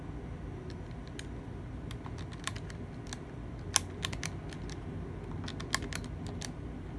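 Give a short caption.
Keys of a Casio fx-82ES PLUS scientific calculator being pressed one after another: irregular sharp plastic clicks, some in quick runs, over a steady low hum.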